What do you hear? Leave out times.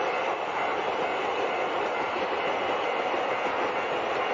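Seven-car KiHa 261 series diesel express train running past at speed.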